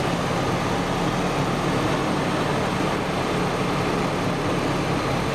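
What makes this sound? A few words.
car engine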